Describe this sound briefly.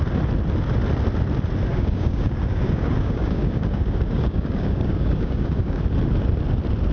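Steady, loud wind rushing over the microphone of a camera riding on a Yamaha FJR1300AE touring motorcycle at road speed, with the bike's running engine and tyre noise beneath it.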